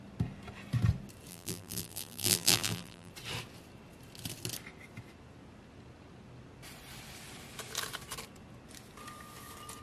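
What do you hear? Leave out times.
Kitchen handling sounds: light knocks and rustles as parsley is handled and dropped into a glass blender jar.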